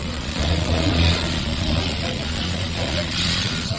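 Steady low rumble with hissing from a burning pickup truck being doused with a fire hose, the water turning to steam on the fire.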